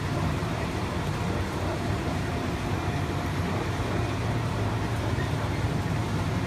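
Fairground swing carousel running: a steady low machine hum under a constant wash of noise.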